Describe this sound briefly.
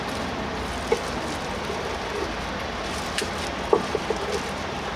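A knife cutting through sundae and striking a wooden cutting board: a few sharp, irregular knocks over a steady hiss.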